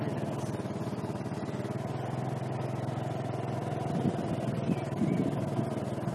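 Motorcycle engine running steadily at low road speed, heard from on board, with a couple of brief knocks in the second half.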